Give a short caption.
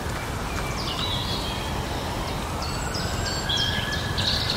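Songbirds chirping and trilling in short phrases again and again, over a steady low rumble.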